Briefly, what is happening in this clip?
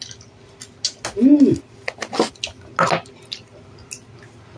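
A person eating close to the microphone.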